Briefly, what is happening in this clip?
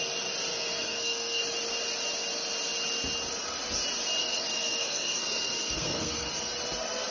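Shop vacuum running steadily, with air hissing through its narrow hose. The motor's pitch dips and rises slightly a few times as the hose takes in small laundry items, with a few knocks.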